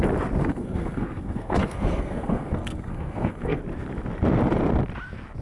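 Wind buffeting a handheld camcorder's microphone, a steady low rumble, with a few knocks and bumps from the camera being carried and handled.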